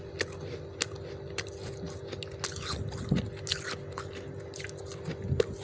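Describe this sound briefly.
Soft freezer frost being bitten and chewed: irregular crisp crunches scattered throughout, in louder clusters now and then. A steady hum runs underneath.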